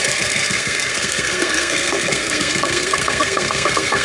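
Cuisinart electric hand mixer running, its beaters turning in a stainless steel bowl of cookie dough as flour is mixed in. A fast, even ticking of about six a second joins the steady motor hum from about three seconds in and gets louder toward the end.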